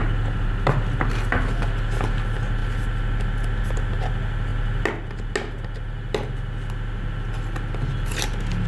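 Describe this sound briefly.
Cardboard mobile phone box being handled and opened by hand: scattered light taps and clicks of the cardboard.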